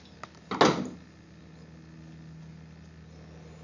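Handling noise from small metal gauging tools worked by hand: a faint click, then one brief clatter about a second in. A faint steady hum sits under it.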